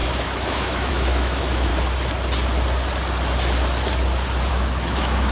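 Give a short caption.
Snowmelt-swollen creek running high and fast, a steady rushing and churning of water over a low rumble.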